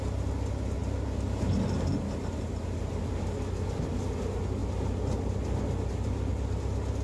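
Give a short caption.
Tractor-powered paddy thresher running steadily under load as paddy is fed in: a continuous low engine drone with the threshing drum.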